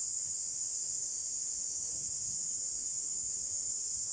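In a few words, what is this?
insects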